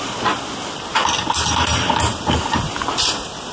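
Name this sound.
metal parts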